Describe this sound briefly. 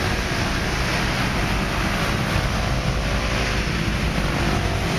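Steady rushing noise of traffic on a wet road.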